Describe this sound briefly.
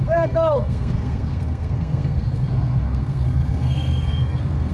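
City bus engine running with a steady low rumble as the bus pulls up to the stop.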